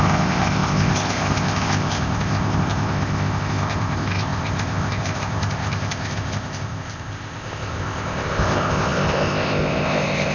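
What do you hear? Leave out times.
Mahindra Arjun Novo 605 DI-i tractor's 57 HP diesel engine running steadily under load at creeper speed, driving a rotavator tilling through soil and cut branches.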